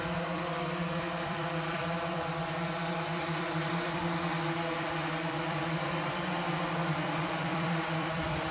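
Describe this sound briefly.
Aerigon professional cinema drone, a large multirotor, hovering with its rotors and motors giving a loud, steady buzz of several tones.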